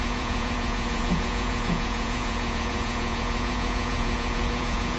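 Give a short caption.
Low diesel rumble of a Class 67 locomotive approaching.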